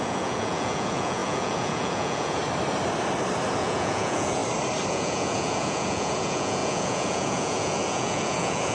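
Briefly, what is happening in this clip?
Handheld gas torch burning with a steady rushing noise, its flame held against the base of a magnesium anode rod to heat it toward ignition.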